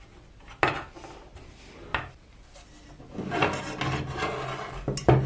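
Metal parts of an old bike pump being handled and set down on a wooden tabletop: a sharp knock about a second in, a lighter one around two seconds, then a stretch of rubbing and scraping of metal on wood, ending in another knock near the end.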